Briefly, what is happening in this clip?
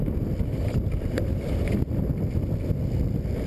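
Wind buffeting an action camera's microphone while a mountain bike rolls fast down a dirt trail: a steady low rumble with scattered clicks and rattles from the bike and the tyres on the ground.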